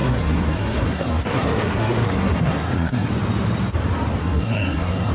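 Steady rumble of wind on the microphone over street traffic. Near the end comes a short high beep, the ticket machine's touchscreen answering a press.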